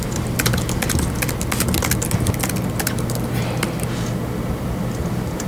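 Laptop keyboard being typed on: a quick, uneven run of key clicks in the first half, then only a stray keystroke or two over a low steady hum.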